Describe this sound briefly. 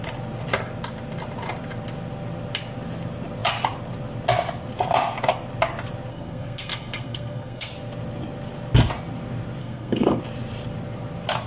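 Scattered clicks, taps and light knocks as the opened plastic and metal housing of a Biosys BPM 200 SpO2 monitor and its internal parts are handled and fitted back together, with a small hand tool among them.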